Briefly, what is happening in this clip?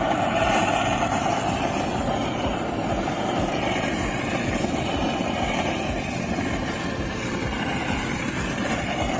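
Butane blowtorch on a gas canister running with a steady rushing hiss, its flame playing over pine panelling to scorch the wood before varnishing.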